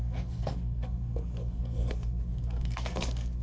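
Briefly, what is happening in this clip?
Trading cards and foil packs being handled.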